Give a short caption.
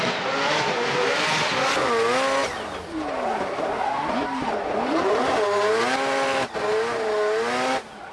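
Drift car's engine revving hard through a long slide.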